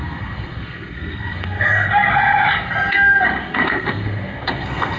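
A rooster crows once, about two seconds in, for about a second. Just after it comes a sharp knock, the loudest sound, with a few lighter clicks of parts and tools being handled on a tiled floor.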